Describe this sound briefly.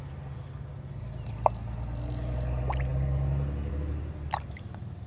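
Honda Element's 2.4-litre four-cylinder engine idling with a steady low hum.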